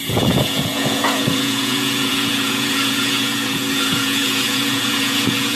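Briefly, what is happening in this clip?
Workshop air compressor motor running steadily with a fixed hum.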